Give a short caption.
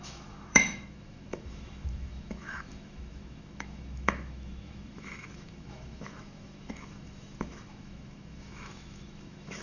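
A mixing utensil clinking and scraping against a bowl as pancake batter is stirred: scattered faint clicks.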